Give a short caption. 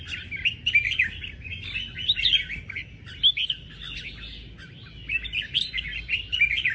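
Red-whiskered bulbul singing.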